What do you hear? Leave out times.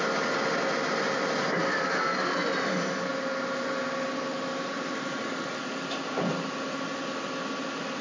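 Daewoo Puma 15 CNC lathe running with a steady machine hum.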